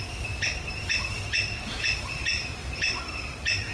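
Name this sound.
animal call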